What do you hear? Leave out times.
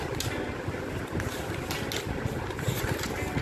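Paper manual pages rustling and crackling as they are turned and handled, heard as scattered short crinkles over a steady low background rumble.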